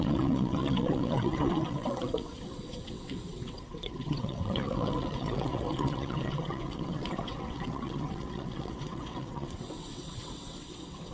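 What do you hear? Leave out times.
Scuba divers breathing through regulators underwater.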